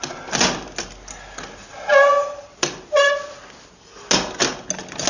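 Rattles and sharp clicks inside a Swift articulated bus, with two short beeps of the same pitch about a second apart near the middle.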